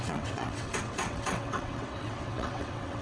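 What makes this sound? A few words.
car parts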